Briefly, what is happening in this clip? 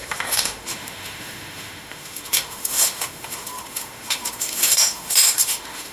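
Hand wire brush scrubbing the rusty steel blade of an antique meat cleaver lying on a concrete slab, in fast back-and-forth scratching strokes.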